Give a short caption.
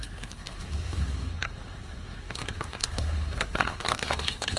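Pickup truck reversing slowly over brush: a steady low engine rumble with the tyres crackling and snapping over twigs and wood chips.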